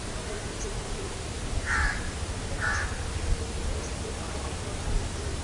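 A crow cawing faintly twice, the calls about a second apart, over low background hiss.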